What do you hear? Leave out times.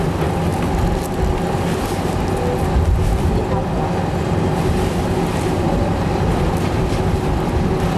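A steady mechanical hum over a low rumble, with a few faint clicks.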